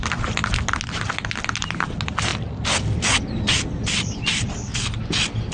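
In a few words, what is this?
ratchet wrench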